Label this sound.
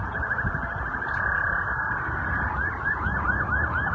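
siren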